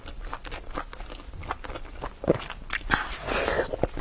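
Close-miked eating: chewing and biting with a quick string of wet mouth clicks and crunches. About three seconds in there is a short burst of rustling.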